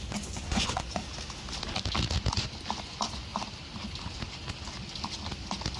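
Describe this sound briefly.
Irregular light clicks, taps and rustles of close-up handling.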